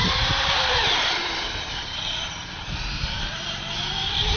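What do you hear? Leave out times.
Radio-controlled cars' motors whining as they lap a course, the pitch rising and falling again and again as they accelerate and brake. A low rumble sits underneath, with a few sharp jolts.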